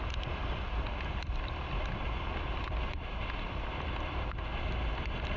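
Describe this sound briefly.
Motorcycle on the move, with road and wind noise on the microphone growing steadily louder as the bike picks up speed.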